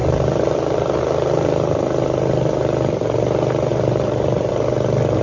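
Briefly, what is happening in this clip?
A small motorboat's engine running steadily at cruising speed, with the rush of water and wind as the boat moves.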